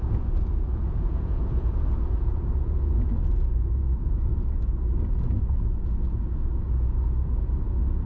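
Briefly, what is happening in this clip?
Steady low rumble of road traffic while driving in city traffic.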